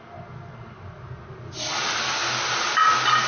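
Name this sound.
frying pan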